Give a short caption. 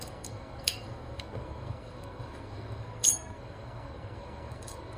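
Steel governor parts of a Hino J08C diesel fuel injection pump clicking and clinking against each other as they are handled and fitted by hand, a scattered run of light metal clicks.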